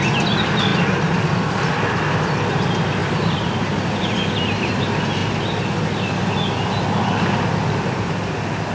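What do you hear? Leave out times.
Case Puma 150 tractor and New Holland BR7050 round baler working at a distance, a low steady engine rumble. Birds sing in short chirping phrases over it throughout.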